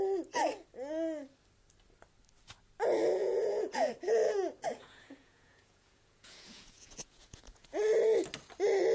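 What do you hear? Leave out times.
Five-month-old baby laughing in bouts of high-pitched giggles and squeals.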